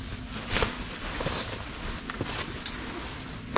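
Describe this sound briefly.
Nylon-shelled down quilts rustling and swishing as they are lifted, folded and laid out over a sleeping pad.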